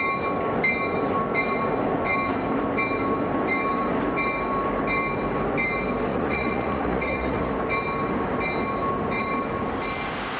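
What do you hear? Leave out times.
A train rolling slowly past at close range, its coaches and diesel locomotive making a steady rolling noise.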